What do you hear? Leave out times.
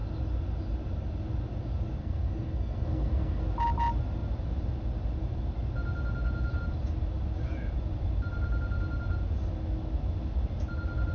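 Steady rumble and rush of running inside the cab of an NS Class 186 Traxx electric locomotive at high speed.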